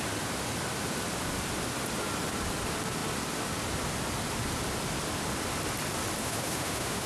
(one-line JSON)
{"title": "Knockfennell, Co. Limerick, Ireland - Knockfennel summit", "date": "2013-07-18 15:15:00", "description": "We finally made it all the way up to the summit of Knockfennel. Here, mainly wind and buzzing insects can be heard. Some birds can be heard in a distance, below the hill. The visual view and the acouscenic soundscape is breathtaking.", "latitude": "52.52", "longitude": "-8.53", "altitude": "147", "timezone": "Europe/Dublin"}